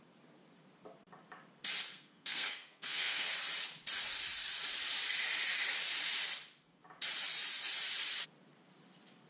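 Aerosol spray can with a straw nozzle hissing in five bursts: two short ones about two seconds in, then longer sprays of about one second, two and a half seconds and just over a second. It is aimed at a seized screw on an outboard's tilt pump.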